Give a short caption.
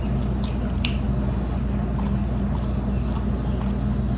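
A person chewing soft fufu and egusi soup, with wet mouth sounds and a few sharp wet smacks.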